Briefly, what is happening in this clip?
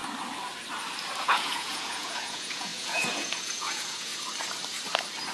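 A dog quietly chewing and tugging on its leash: faint scattered clicks and rustles.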